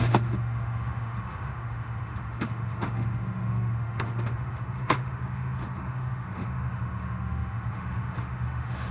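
Atwood water heater being test-fitted into a cutout in a shuttle bus's side wall: scattered knocks, clicks and a scrape of its housing and frame against the wall, the loudest knocks about half a second and about four and a half seconds in. A steady low hum runs underneath.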